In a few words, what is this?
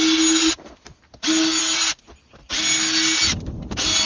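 cordless drill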